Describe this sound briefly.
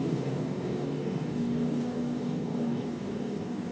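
Bus engine running, heard from inside the passenger cabin.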